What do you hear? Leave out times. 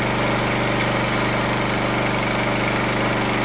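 Motor-driven water pump running steadily as it flushes sand out of a clogged hand-pump well pipe, with water gushing from the pipe.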